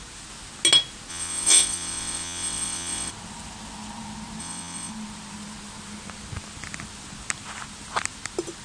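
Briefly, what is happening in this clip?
Long steel tweezers clinking and tapping against the glass of a tarantula enclosure: a dozen or so sharp, irregular clinks in small clusters.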